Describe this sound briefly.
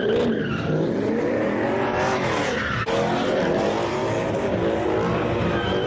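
Car engines revving up and down with tyres squealing as cars spin donuts on pavement, the squeals and revs overlapping and rising and falling throughout.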